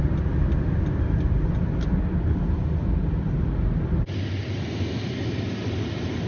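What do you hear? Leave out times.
Road and engine noise inside a moving car's cabin at highway speed: a steady low rumble with tyre hiss.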